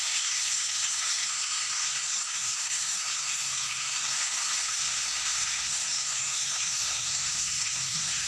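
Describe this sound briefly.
Water running steadily from a tap into a stainless-steel sink.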